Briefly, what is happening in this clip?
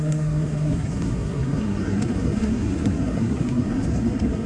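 Cabin noise of a Boeing 737 Next Generation taxiing after landing: its CFM56-7B jet engines running steadily, a dense rumble with several steady hums on top.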